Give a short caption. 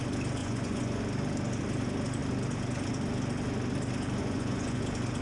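Case IH Farmall 55 tractor's diesel engine running steadily in the cold, shortly after a cold start at 5 °F with its block heater used.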